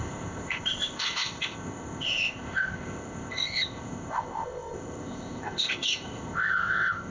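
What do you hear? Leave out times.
Pied butcherbird singing a varied run of short whistled notes, rising and falling glides and rapid clicky notes, in phrases broken by short pauses, mimicking other sounds.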